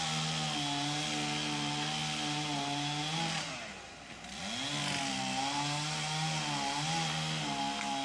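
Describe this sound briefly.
Chainsaw cutting through a storm-felled tree trunk, its engine pitch wavering as it bites under load.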